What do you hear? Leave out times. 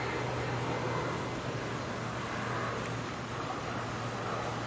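Steady background noise, a constant rush with a low hum running under it; the reagent drops make no sound of their own.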